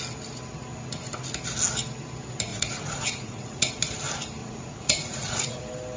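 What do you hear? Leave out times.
Knife slicing a peeled pineapple on a plate: irregular scrapes and clicks of the blade against the plate.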